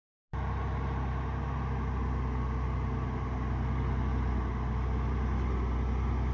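Heavy diesel engine of earthmoving machinery running steadily, a deep even engine hum that starts abruptly about half a second in.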